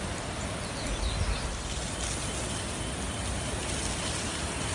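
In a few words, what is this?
outdoor ambience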